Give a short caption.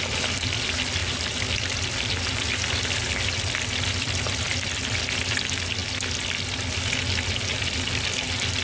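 Chicken karaage deep-frying in hot oil, a steady dense sizzle, in oil run at high temperature for a short fry.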